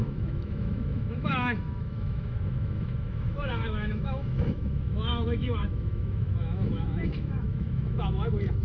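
Street-market ambience: a steady low rumble, with short bursts of voices calling out every second or two.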